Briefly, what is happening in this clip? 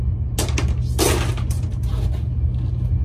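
Small stones knocking and clicking together as rocks are handled in a plastic tub.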